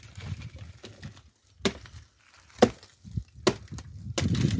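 Firewood being broken up: three sharp wooden cracks about a second apart, then a low rumble near the end.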